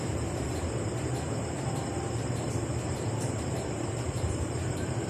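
LG Direct Drive front-load washing machine running mid-wash, a steady low churning hum of the drum tumbling the load in water. A constant high-pitched shrill sits over it.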